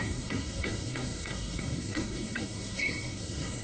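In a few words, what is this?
ticking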